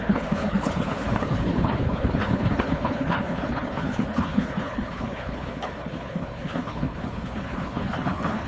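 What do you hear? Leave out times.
Crawler bulldozer's diesel engine running.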